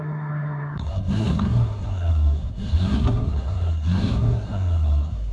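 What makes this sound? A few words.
car exhaust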